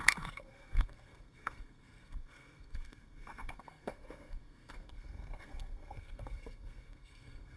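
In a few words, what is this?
longboard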